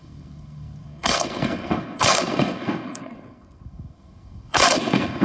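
Three single rifle shots from an AR-pattern semi-automatic rifle fired close by, each with a short echo trailing off. The first two come about a second apart and the third after a longer pause; the last two are the loudest.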